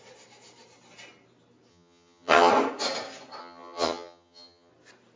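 A few sudden metal clanks with a short ring, the loudest about two seconds in, followed by a couple of lighter knocks. Faint rapid scraping strokes come before them.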